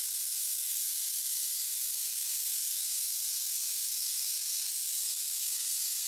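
Pop-off safety valve on a fire-tube steam boiler blowing off steam in a steady, loud hiss. It has lifted at its 100-pound setting and is venting excess boiler pressure.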